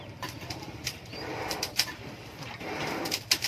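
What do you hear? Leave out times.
Scattered sharp clinks and knocks as a long, hand-forged steel blade is handled.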